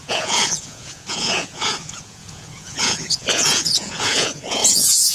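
Baby macaque giving distress screams, about seven short shrill cries, the last one the longest and highest, while adult macaques grab and pull it about.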